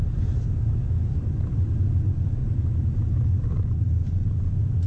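Steady low rumble of a Mercedes-Benz A200 (W177) driving, heard inside the cabin: road and engine noise.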